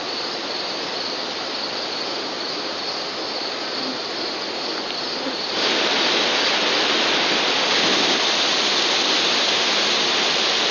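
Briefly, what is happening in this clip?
Insects chirping in a high drone that keeps cutting in and out over a steady outdoor hiss.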